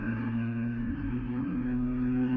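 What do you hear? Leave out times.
Peugeot 106 rally car's engine driven hard, heard from inside the cabin.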